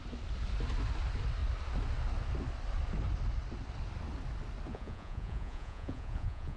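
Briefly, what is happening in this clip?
Wind buffeting the microphone over waves washing and splashing against a low wooden pier.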